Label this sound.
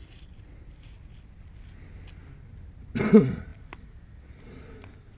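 cough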